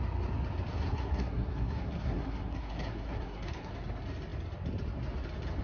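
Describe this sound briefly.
Small jeep's engine running with a steady low drone, with light rattling clicks over it.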